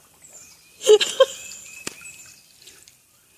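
A dog splashing and lapping in a shallow puddle of water lying on a mesh pool cover, faint. About half a second in, two short bursts of a woman's laughter are the loudest sound.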